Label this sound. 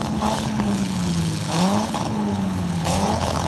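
car engine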